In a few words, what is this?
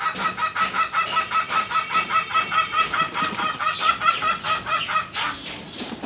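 chicken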